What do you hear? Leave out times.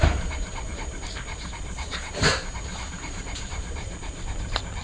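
A dog panting steadily, with a few knocks from handling.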